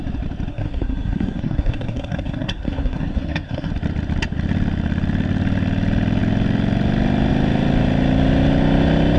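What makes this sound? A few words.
motorcycle engine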